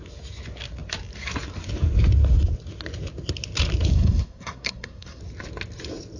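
Plugs being pushed into a flat power strip's outlets and cords being handled: scattered small clicks and rustling, with two dull low bumps about two and about three and a half seconds in. The plugs are a little hard to get in.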